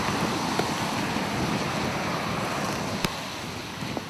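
Tornado storm wind and heavy rain rushing against a car, with steady wind noise on the microphone. A sharp click comes about three seconds in, after which the rush is a little quieter.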